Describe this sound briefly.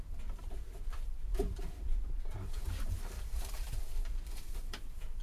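Rustling of conifer branches being handled and laid out on a wooden bench, with scattered light snaps and taps of twigs against the wood, over a steady low rumble.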